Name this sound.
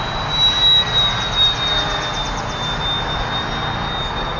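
RC airplane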